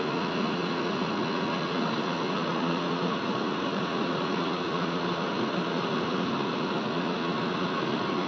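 Handheld butane canister torch burning steadily with a continuous hissing flame, played on the copper tubing of a window air conditioner to weld a refrigerant leak.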